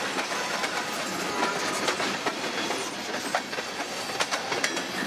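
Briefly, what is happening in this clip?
Railroad tank cars and a covered hopper rolling slowly by, wheels clicking and clacking over the rail joints with intermittent thin wheel squeal.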